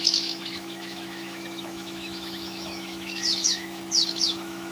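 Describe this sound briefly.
Small electric pump of a battery knapsack sprayer running with a steady, even hum while a fine mist sprays from the lance. Birds chirp over it several times.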